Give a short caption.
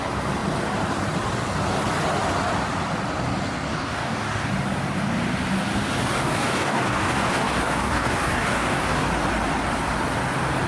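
Street traffic.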